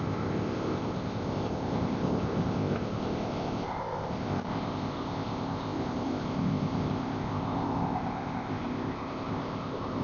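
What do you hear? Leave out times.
City street traffic: vehicles passing on a wet road, with car horns sounding.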